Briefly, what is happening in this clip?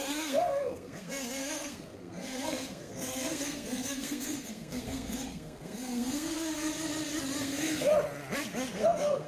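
Small glow-fuel (nitro) engine of a Kyosho FO-XX GP RC car being driven around, its pitch rising and falling with the throttle.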